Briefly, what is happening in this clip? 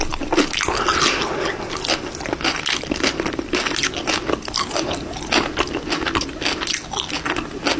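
Close-miked chewing of a KFC Double Down's fried chicken fillets, the breading crunching and crackling in irregular bites.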